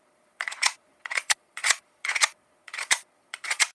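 A rapid series of sharp mechanical double clicks, roughly two a second, that stops abruptly near the end.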